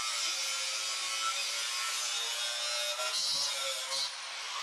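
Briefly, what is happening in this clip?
Angle grinder with an abrasive cutoff wheel cutting through a stainless steel ring.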